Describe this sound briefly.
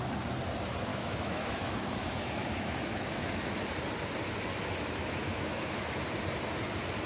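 Muddy floodwater rushing steadily over a concrete culvert ledge and down a rocky creek bed: the dam overflowing after heavy rain.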